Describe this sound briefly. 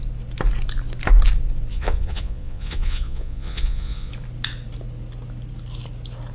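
Close-miked chewing and biting of cheese-loaded crinkle fries.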